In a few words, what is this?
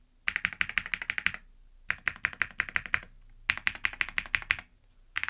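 mechanical keyboard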